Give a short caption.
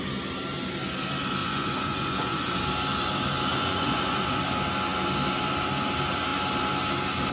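xTool S1 20 W diode laser engraver running as it cuts and engraves a wooden sheet: a steady mechanical hum and whir with a few thin steady tones.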